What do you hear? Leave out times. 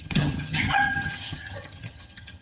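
Rubber space hopper bouncing on a hardwood floor.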